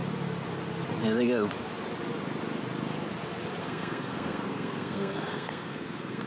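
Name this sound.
bees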